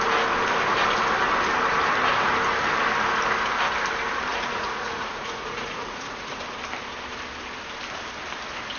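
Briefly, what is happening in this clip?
Rain-like hiss with scattered small crackles, with faint held tones underneath, as part of an experimental ambient soundscape.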